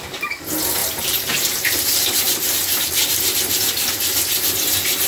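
Water running steadily from a kitchen tap into a sink, coming on about a second in, just after a click.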